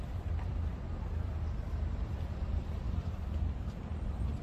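Steady low rumble of outdoor background noise, with a faint high whistling tone near the end.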